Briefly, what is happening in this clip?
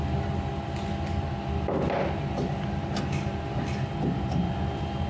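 Small clicks and handling noises of hands working a wire bundle and its cable ties.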